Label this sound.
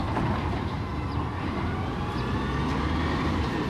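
garbage truck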